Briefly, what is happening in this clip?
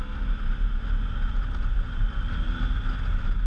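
Triumph Tiger Explorer XC's three-cylinder engine running at riding speed.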